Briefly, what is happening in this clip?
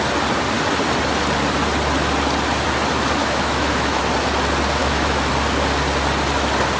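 Rushing stream water tumbling over rocks, a steady roar.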